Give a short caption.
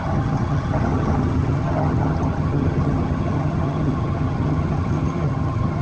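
Hayabusa shinkansen running, heard from inside the passenger cabin: a steady low rumble of the train in motion with a faint whine that slowly falls in pitch.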